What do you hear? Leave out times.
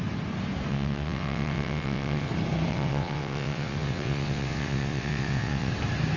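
Road traffic.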